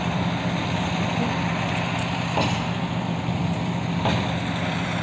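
Steady engine drone: a low hum under an even hiss that holds level throughout, with two faint knocks.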